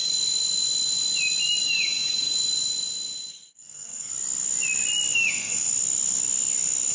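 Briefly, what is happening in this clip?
Forest ambience: a steady high insect trill.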